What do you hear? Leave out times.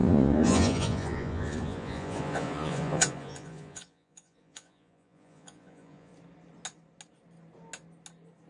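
Steel spoon clinking against a ceramic bowl while a chickpea salad is tossed.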